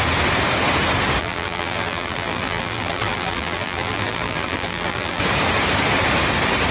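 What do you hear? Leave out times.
Steady rain falling, an even hiss, with a low rumble coming and going underneath.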